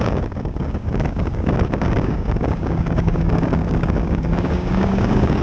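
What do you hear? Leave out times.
Front-wheel-drive dirt track race car's engine heard from inside the cockpit under heavy wind and dirt road noise. The engine note climbs as the car pulls down the straights.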